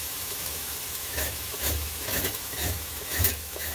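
Ground pork and onions sizzling in a frying pan, with short scraping strokes about every half second as a knife peels the ridged skin off a luffa squash.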